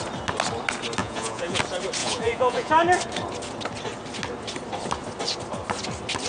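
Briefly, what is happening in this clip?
A basketball bouncing on an outdoor hard court, mixed with players' footsteps. The result is a run of irregular sharp thumps.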